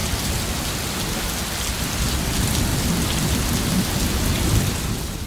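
Steady rain with a low rolling rumble of thunder, cutting off abruptly at the very end.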